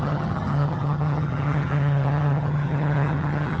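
Harley-Davidson Street Glide's V-twin idling steadily through Cobra aftermarket exhaust, the idle dropping slightly in pitch about a second in.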